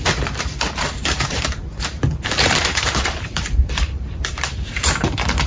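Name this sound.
wrapping paper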